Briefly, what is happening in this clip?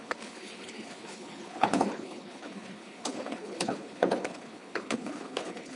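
The hood of a 1986 Honda Accord being opened by hand.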